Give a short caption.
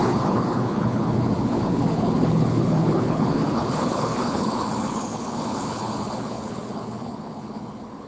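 CrossCountry Class 170 Turbostar diesel multiple unit running past along the platform.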